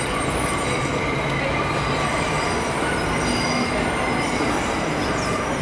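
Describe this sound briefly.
New York City subway train running, heard from inside the car: a constant loud rumble of the train on the rails with high, steady wheel-squeal tones over it.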